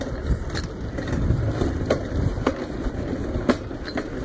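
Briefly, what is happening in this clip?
Bicycle being ridden along a concrete sidewalk: a steady low rumble from the tyres, with irregular clicks and rattles as the bike jolts over the pavement.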